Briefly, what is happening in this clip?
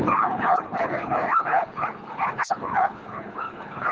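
A pack of harnessed Alaskan husky sled dogs barking and yipping, many short high barks and whines overlapping one another.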